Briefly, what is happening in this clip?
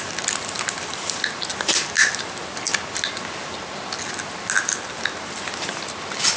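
Italian Greyhound puppy chewing popcorn taken from a hand: faint, irregular crisp crunches with quiet gaps between them.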